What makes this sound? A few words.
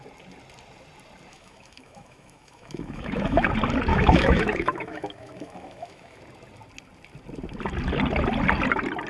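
scuba bubbles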